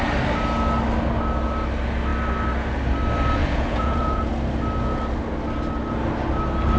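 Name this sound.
reversing alarm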